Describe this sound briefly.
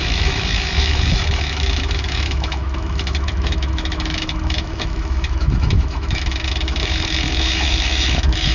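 A small sailboat's inboard engine running steadily under way at low revs: a low rumble with a steady hum over it.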